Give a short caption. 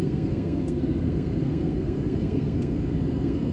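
Steady jet engine and airflow rumble inside the cabin of an Airbus A320-family airliner during the climb after takeoff, a deep even drone with no changes.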